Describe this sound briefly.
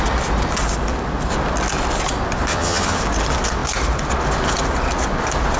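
A paper dollar bill crinkling and rustling as fingers fold and crease it, with many sharp, irregular crackles, over a steady low hum.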